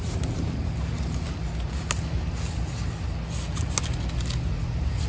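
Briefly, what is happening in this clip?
A knife cutting through a thick broccoli stalk at harvest: a few short, sharp crunching clicks.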